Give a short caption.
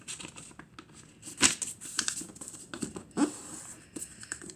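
A sheet of paper being folded lengthwise by hand and its crease pressed flat.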